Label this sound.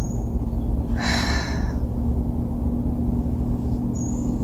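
sigh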